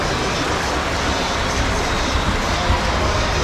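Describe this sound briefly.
Steady rush of water running down into the slide's enclosed tube, with a few soft thumps.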